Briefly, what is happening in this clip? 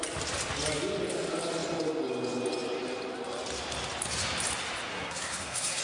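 Indistinct voices echoing in a large sports hall, with scattered knocks and a few faint, brief high beeps.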